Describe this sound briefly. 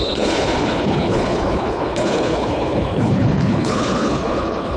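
Pickleball rally in an enclosed racquetball court.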